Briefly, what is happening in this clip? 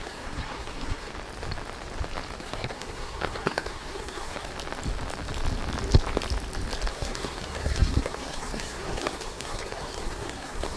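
Heavy rain pouring steadily, with many close, sharp drop strikes on nearby surfaces. A few low thumps come through it.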